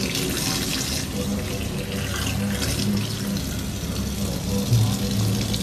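Tap water running into a stainless steel sink and splashing over snakehead fish being rinsed by hand.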